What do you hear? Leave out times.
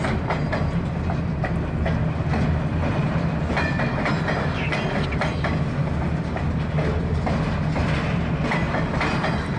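A CSX freight train's cars rolling past close by: a steady low rumble of wheels on rail.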